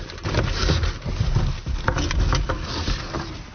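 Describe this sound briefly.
Rubbish being rummaged through by hand in a plastic wheelie bin: plastic bags, paper and cardboard rustling and crinkling, with frequent knocks and clicks against the bin. Bursts of low rumble come and go throughout.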